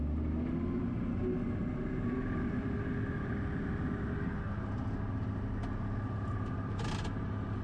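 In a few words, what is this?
tractor engine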